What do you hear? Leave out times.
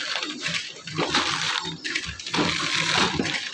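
Flow-wrapping packaging machine running while the plastic film of a sealed instant-noodle pack crinkles in a hand: an irregular rustling hiss with sharp crackles.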